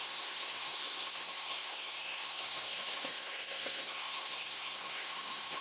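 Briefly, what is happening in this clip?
Electric pesticide spraying machine running steadily.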